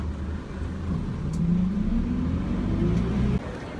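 Bus running, heard from inside the passenger cabin: a steady low engine hum with a whine that rises in pitch as the bus picks up speed. The sound cuts off suddenly about three and a half seconds in.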